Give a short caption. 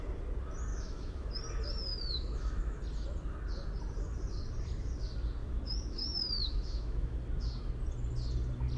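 Blue-winged minla calling.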